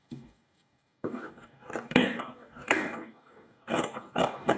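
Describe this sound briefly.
Fabric and a paper pattern being handled and shifted on a wooden table, rustling and scraping in irregular bursts.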